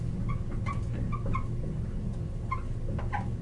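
Dry-erase marker squeaking on a whiteboard as it writes, in short, scattered chirps over a faint low hum.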